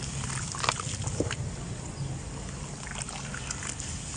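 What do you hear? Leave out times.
Soaked dirt blocks being crumbled and squeezed by hand in a tub of water: continuous sloshing and splashing of muddy water with many small wet crackles as the blocks break apart, over a low steady hum.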